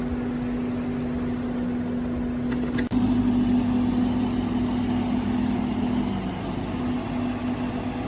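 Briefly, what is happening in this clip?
Aston Martin Vantage Roadster's V8 engine idling steadily through its exhaust.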